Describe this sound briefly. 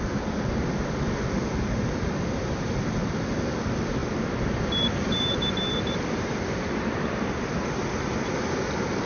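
Steady rushing, rumbling noise of wind on the microphone.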